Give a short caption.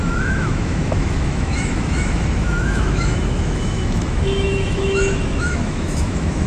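Birds calling over a steady background hiss.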